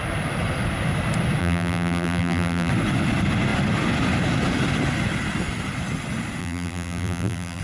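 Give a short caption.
Boeing 737 airliner's jet engines passing along the runway.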